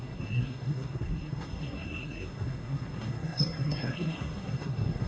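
Steady low rumble of street traffic, with short high squeaks scattered through it.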